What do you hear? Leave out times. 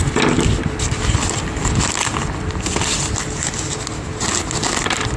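Clear plastic parts bag crinkling in irregular crackles as it is handled.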